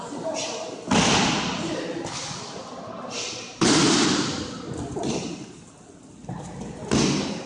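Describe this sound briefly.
Punches and kicks landing on a handheld kick shield in an echoing gym.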